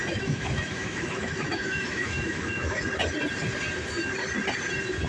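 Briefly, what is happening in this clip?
CN freight train's cars rolling past, steel wheels squealing in a steady high tone, with clicks and knocks from the wheels over the rail joints.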